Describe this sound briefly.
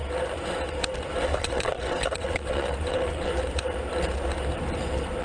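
Road bike riding fast in a racing pack, heard from a camera on its handlebars: a steady rumble of wind and tyres on the road with light rattling from the bike, over a steady hum.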